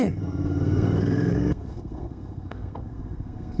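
Royal Enfield Continental GT 650's 648 cc parallel-twin engine pulling under throttle, rising in level for about a second and a half, then dropping suddenly to a lower, steady running sound.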